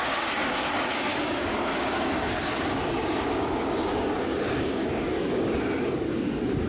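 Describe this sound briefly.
Boeing 787-9 jet engines running during the landing roll.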